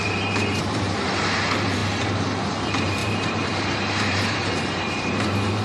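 Vertical pouch packing machine running: a steady motor hum with a high whine that comes and goes, and a few faint clicks.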